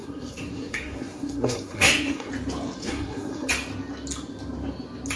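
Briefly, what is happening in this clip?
Wet eating sounds from fufu and tilapia in light soup being eaten by hand: a few short squelching, slurping bursts.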